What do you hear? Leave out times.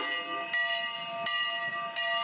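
A two-foot gauge steam locomotive, Monson Railroad No. 4, blowing a multi-note steam whistle with a hiss of steam. It gives two long blasts, a short one and a final long one, the grade-crossing signal. Afterwards the train rolls past with a regular clatter of knocks.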